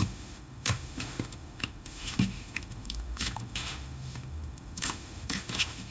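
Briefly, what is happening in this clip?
Fingers kneading and pressing into slime, making irregular sticky clicks and small pops.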